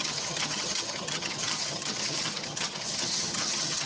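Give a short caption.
Side cut anchor chain machine running, making a rapid, steady mechanical clatter of fine ticks as it bends and cuts wire into chain links.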